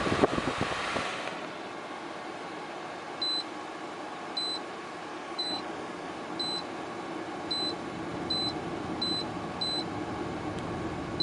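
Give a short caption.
Electrolux FFAD7033R1 dehumidifier starting up.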